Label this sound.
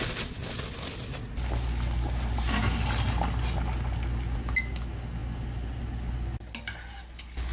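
cooking sounds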